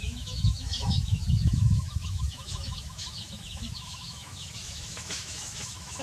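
A brood of chicks peeping continually in short high chirps, with a hen clucking now and then as she scratches and forages among them. A low rumble is loudest between about a half and two and a half seconds in.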